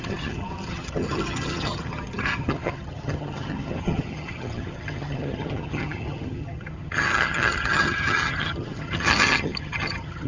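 Low steady hum of an offshore fishing boat drifting with its motor running, while a mahi is fought on a spinning rod alongside. A sharp thump about three and a half seconds in, and two bursts of hiss near the end.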